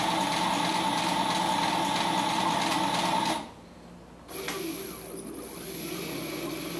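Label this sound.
CNC lathe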